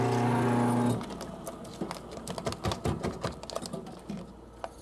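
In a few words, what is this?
coffee grinder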